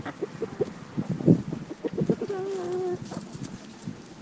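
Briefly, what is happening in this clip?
Backyard chickens clucking.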